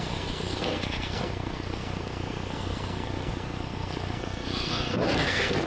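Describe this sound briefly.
Traxxas E-Maxx electric RC monster truck running on a dirt track, mostly distant and faint.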